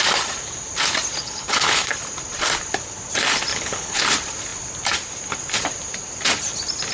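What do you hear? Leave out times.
Sharp chopping strokes of a blade into wood.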